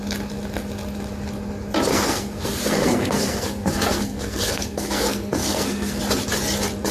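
Wooden spoon stirring thickening sugar syrup in an aluminium pot. From about one and a half seconds in it scrapes and knocks against the pot in quick, irregular strokes, over a steady low hum.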